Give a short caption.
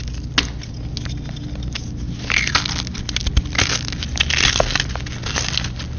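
Dyed gym chalk blocks snapped apart by hand, giving several sharp cracks.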